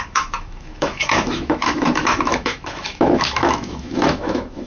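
Plastic toy playset pieces clacking and knocking as they are handled and fitted together: a run of separate sharp clacks, most of them after the first second.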